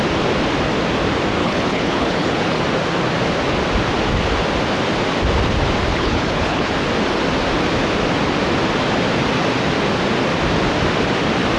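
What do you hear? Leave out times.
Steady noise of rough, breaking surf and strong wind, with gusts of wind buffeting the microphone now and then.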